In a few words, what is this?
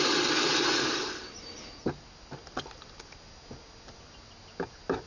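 hose spray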